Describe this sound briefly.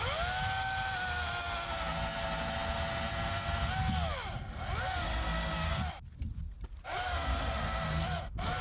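Oregon CS300 battery-powered chainsaw cutting a log in several bursts, with short pauses between them. Its motor whine sags in pitch as the chain loads up in the wood and rises again as it frees.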